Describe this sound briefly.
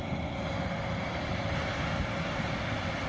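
John Deere combine harvesting corn: engine and threshing machinery running with a steady droning hum, the corn head taking in the stalks.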